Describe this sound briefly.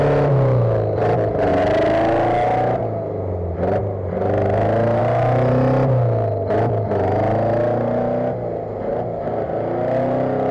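UAZ-469 off-roader's engine revving up and down over and over.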